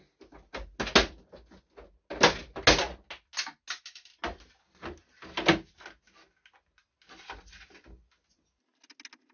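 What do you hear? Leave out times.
Plastic dehumidifier housing being taken apart with hands and a screwdriver: a string of sharp clicks and knocks from plastic panels and clips, with two longer stretches of scraping and rattling as panels are worked loose and lifted off.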